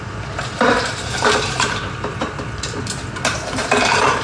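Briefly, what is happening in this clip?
Ice cubes clicking and knocking as they are shaken out of a bowl into a blender jar.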